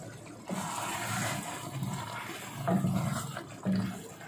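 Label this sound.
stirring spoon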